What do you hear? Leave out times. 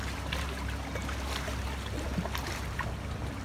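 Lake water splashing and sloshing around a man wading and reaching down into the water.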